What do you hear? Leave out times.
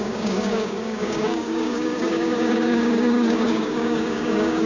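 Swarm of bees buzzing.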